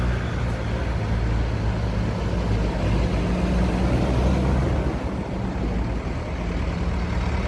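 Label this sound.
tractor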